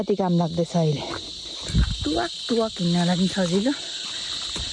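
Steady high-pitched insect chorus with no break, under a woman talking.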